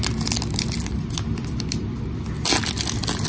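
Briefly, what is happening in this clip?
Foil wrapper of a football trading-card pack being torn open and crinkled: a run of irregular crackling rustles.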